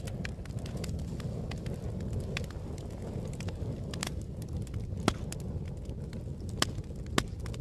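Wood fire burning: a steady low rumble of flames with frequent sharp crackles and pops, three louder pops in the second half.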